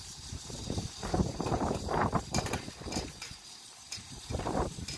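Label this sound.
wind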